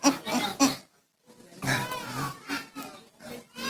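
A woman laughing in short, rhythmic 'ha-ha' pulses, about four a second, that stop about a second in. After a brief dropout, fainter wavering sound follows.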